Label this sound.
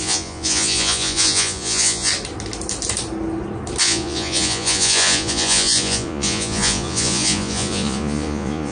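foil wrapper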